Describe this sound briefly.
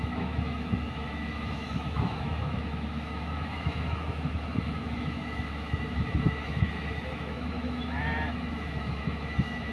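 The diesel engine of a JCB excavator runs steadily under load as it digs and loads soil into a dump truck. Frequent irregular knocks and thuds of earth and the bucket sound over it.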